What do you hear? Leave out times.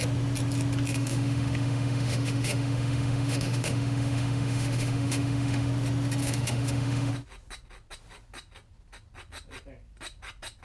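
Hand gouge paring shavings from a walnut spoon handle: a run of short scraping cuts and ticks over a steady low hum.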